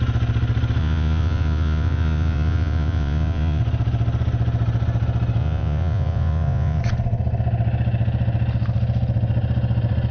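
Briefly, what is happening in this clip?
Yamaha Raptor 700 ATV's single-cylinder four-stroke engine idling steadily.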